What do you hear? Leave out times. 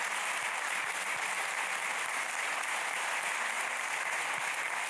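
Audience applauding.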